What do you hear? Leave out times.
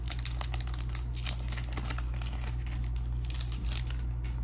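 Foil trading-card pack wrapper crinkling and tearing as it is opened by hand.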